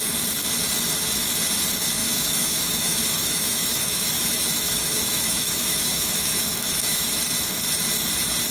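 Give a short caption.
Fiber laser marker engraving a metal plate at a slow marking speed for a darker mark: a steady hiss with a faint steady high tone, unchanged throughout.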